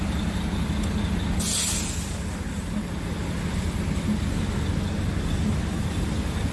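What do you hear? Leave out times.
Scania P truck's diesel engine idling steadily.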